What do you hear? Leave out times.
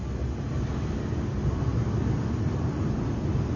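Car cabin road noise while driving: the engine and tyres give a steady low rumble, heard from inside the car.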